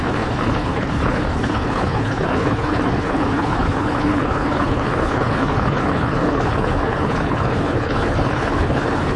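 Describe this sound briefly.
Miniature-railway Class 91 replica locomotive running along the track, a steady rumble of wheels and running gear that holds constant.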